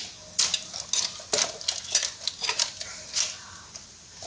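Thick cake batter being scraped out of a clear jug into a parchment-lined cake pan: a handful of short, irregular clicks and taps of the utensil against the jug, about one every half second.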